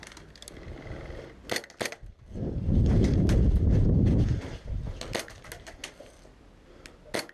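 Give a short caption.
Airsoft gunfire.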